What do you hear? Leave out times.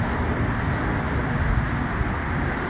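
Steady city traffic noise of vehicles on the road.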